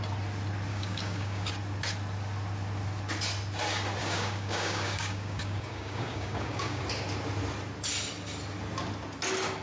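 Metal spoon scraping and clinking on an aluminium plate of cooked meat, with scattered clatters of metal dishes, over a steady low hum. A louder clatter comes near the end.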